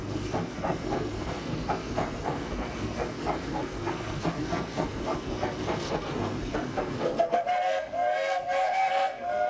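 Small Vulcan steam locomotive working under way, its exhaust chuffing about three times a second. About six and a half seconds in, its steam whistle blows a long, steady chord, broken briefly near the end.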